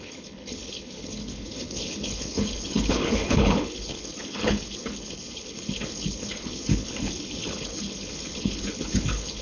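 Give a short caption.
Kitchen faucet running into the sink while a knife is rinsed.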